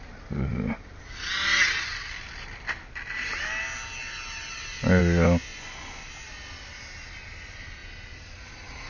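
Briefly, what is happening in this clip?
Electric motor and propeller of a FlyZone PlayMate micro RC airplane whining as it flies, the pitch rising and falling in arcs as the plane circles past.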